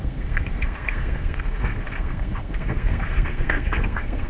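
Water lapping and slapping against the hull of a small drifting fishing boat, many small irregular splashes over a steady low rumble.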